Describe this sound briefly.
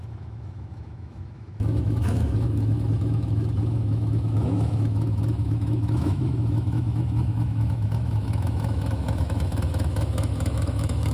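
Dirt-track modified race cars running laps, heard through the fence.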